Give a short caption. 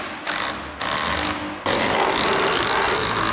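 Cordless drill/driver driving a screw into a wooden girder beam: a few short trigger bursts.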